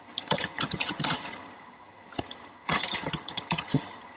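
Typing on a computer keyboard: two short runs of key clicks, the first about half a second in and the second near the three-second mark, with a pause between.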